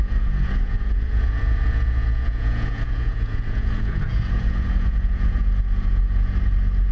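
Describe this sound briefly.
Snowmobile engine running under way, its pitch rising and falling a few times as the throttle is eased off and opened again, with wind rushing on the microphone.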